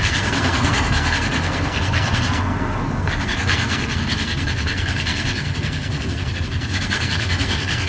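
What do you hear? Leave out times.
Graphite pencil shading on drawing paper: a faint, steady scratchy rubbing that breaks off briefly a few times as the pencil lifts.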